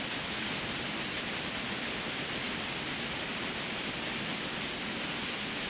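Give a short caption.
Steady, even rush of a waterfall.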